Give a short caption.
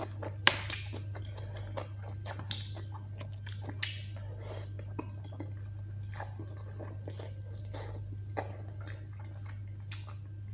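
Close-miked chewing and mouth clicks of a man eating chicken curry and rice with his hand.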